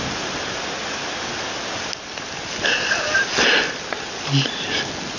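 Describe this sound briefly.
Steady rushing wind noise.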